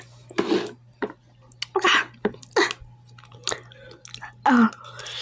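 Open-mouthed chewing close to the microphone: a run of short, wet smacks about once a second.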